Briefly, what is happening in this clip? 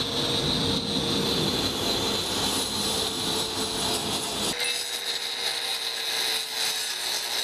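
4-inch angle grinder with a multi-purpose cutting blade cutting through a cement brick: a steady motor whine over a gritty grinding hiss. The pitch sags slightly now and then as the blade takes load.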